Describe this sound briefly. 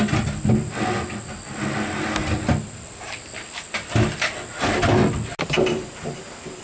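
Irregular wooden knocks, clicks and scrapes of timber being handled and worked by hand, with a few sharper, louder knocks spread through.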